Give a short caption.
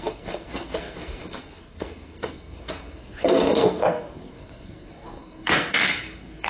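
Dust being scrubbed off a motorcycle's plastic air filter housing: a long run of quick rubbing strokes, broken by several louder knocks and scrapes.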